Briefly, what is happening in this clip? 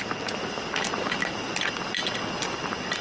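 Hot pot of broth heating on a camp stove: irregular small pops and crackles over a steady hiss.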